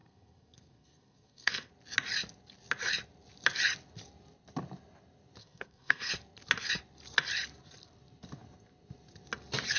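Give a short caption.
Kitchen knife cutting through pieces of fried yellow tofu and knocking on a wooden cutting board.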